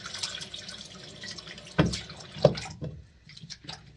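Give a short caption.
Water running and dripping at a bathroom sink, with small clicks and a couple of knocks.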